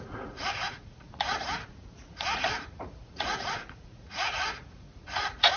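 CHAServo LV06 sub-micro servo running on a low 3.3 volt supply, sweeping its arm back and forth with a short, faint whir of motor and gears on each move, about once a second. Very quiet.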